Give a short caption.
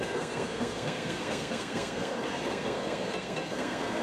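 Long CN freight train of empty centerbeam flatcars rolling past at track side: a steady, loud rumble and clatter of steel wheels on the rails.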